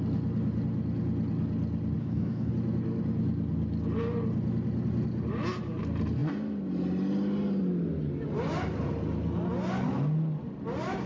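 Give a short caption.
Supercar engines idling with a deep, steady hum.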